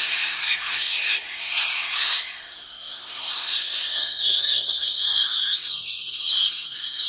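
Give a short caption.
A portable generator's engine running steadily.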